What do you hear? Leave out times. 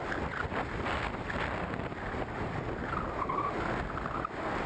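Wind buffeting the onboard camera's microphone on a Hobbyking EPP-FPV foam plane in flight, with the electric motor and propeller whining underneath, its pitch rising and falling again and again.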